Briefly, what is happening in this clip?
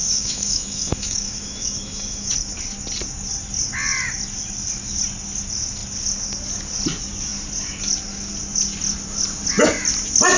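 A dog barking.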